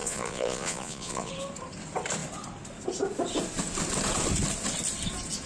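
Chickens clucking a few times. About three and a half seconds in comes the loudest sound: a rooster beating its wings in a short, rapid flurry.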